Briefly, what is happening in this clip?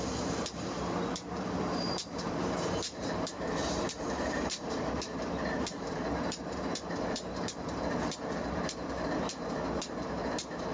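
Intermodal freight train rolling past on the next track.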